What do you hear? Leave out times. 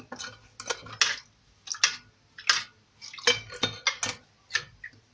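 Dry, brittle roqaq dough sheets crackling and rustling in many short, uneven bursts as they are handled and soaked in a bowl of broth, milk and butter, with light clinks of a spoon against the bowl.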